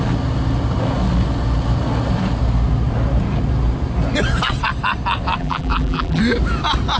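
Steady drone of engine and road noise inside a Mk1 Volkswagen Golf's cabin at motorway speed. From about halfway through, a man laughs in quick, rapid bursts over it.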